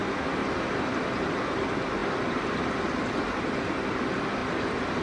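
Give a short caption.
Steady, even rushing noise with no distinct events: the ambient sound of the exhibition hall.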